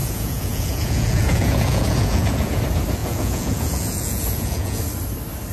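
Autorack freight cars rolling past at close range: a steady rumble of steel wheels on the rails, swelling a little a second or two in.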